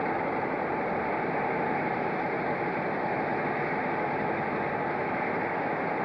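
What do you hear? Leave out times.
Diesel locomotive engine running, a steady, heavy noise with no breaks or sudden changes.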